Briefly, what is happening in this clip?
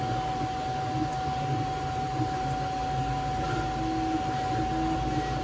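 Steady machine hum and whir with one constant whine, typical of the Creality K1 Max 3D printer's fans running.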